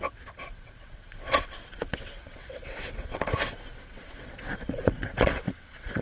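Irregular scrapes, rustles and knocks close to the microphone, in uneven bursts, the loudest about one and a half seconds in and again about five and a half seconds in.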